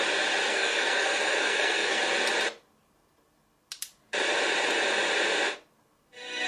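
FM static from a small portable radio's speaker, tuned off-station: a loud, even hiss. It cuts out twice for about a second, with two short clicks in the first gap. Near the end it comes back with faint tones under it as a station begins to come through.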